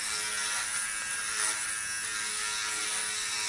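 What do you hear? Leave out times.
Electric beard trimmer buzzing steadily as it cuts mustache stubble.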